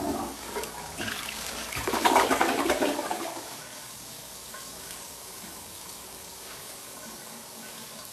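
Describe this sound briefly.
A toilet flushing, with water running and draining freely through a bathroom drain that has just been unblocked. The rushing comes in several loud surges over a steady hiss.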